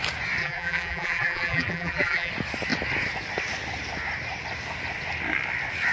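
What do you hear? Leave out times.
Crows cawing again and again, faint.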